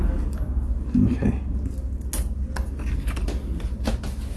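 Light clicks and taps of plastic and a small pry tool as a laptop's display cable connector is worked loose from its motherboard socket, with one sharper click about halfway through.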